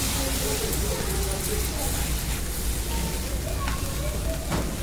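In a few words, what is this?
sizzling oil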